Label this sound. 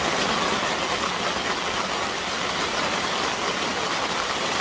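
hail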